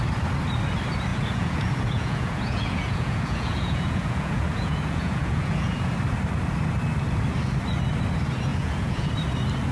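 Outdoor ambience: a steady low rumble of light wind on a phone microphone, with a few faint bird calls.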